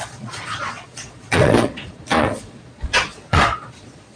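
A few knocks and thumps of objects being handled and set down. There are four in all, the loudest a little over one and a half seconds in and another sharp one about three and a half seconds in.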